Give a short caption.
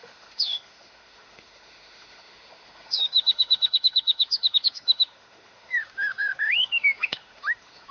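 Female white-rumped shama (murai batu) calling: bursts of rapid repeated chattering notes and single sharp whistled sweeps, separated by short pauses.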